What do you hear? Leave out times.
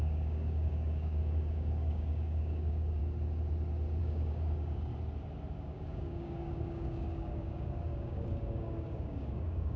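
Riding inside a moving İETT city bus: a low, steady engine rumble with road noise, the engine note sliding up and down as the bus changes speed.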